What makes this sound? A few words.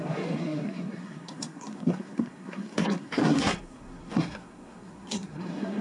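scrap metal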